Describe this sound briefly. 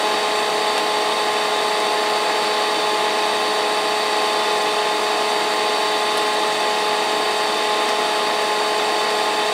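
Steady machine hum with several high, unchanging whining tones over a light hiss.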